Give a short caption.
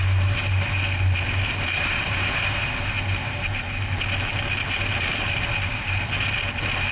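Car driving at road speed: a steady low drone of engine and tyres with rushing air, picked up by a GoPro mounted on the car.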